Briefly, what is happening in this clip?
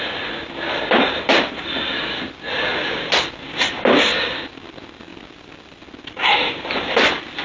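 A person doing burpee jacks.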